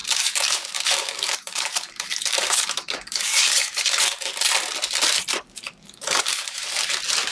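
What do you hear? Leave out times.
Foil wrappers of Panini Prizm hobby card packs crinkling and tearing as the packs are ripped open and the wrappers crumpled, nearly continuous with a few short breaks, along with the cards being handled.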